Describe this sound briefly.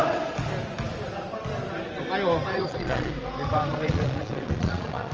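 A basketball bouncing on a sprung indoor hall court under player chatter.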